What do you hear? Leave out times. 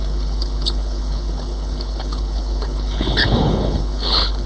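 Steady electrical hum under light clicks and rustles as gloved hands handle an iPhone 6 Plus and lower its display onto the frame.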